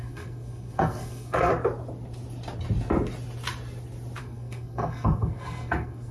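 Wooden pumpkin-shaped serving boards and plate easels being set down and shifted on a kitchen countertop: several separate knocks and scrapes, over a low steady hum.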